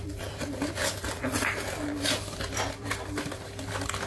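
Cardboard toy box being opened by hand: flaps pulled and the packing inside rustled, with irregular crinkles and two sharp clicks about one and two seconds in, over a steady low hum.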